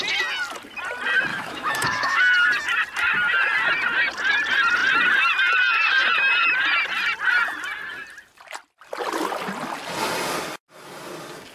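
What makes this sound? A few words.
animal calls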